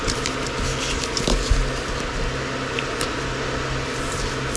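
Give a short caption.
Trading cards being handled over a steady low hum, with faint small ticks.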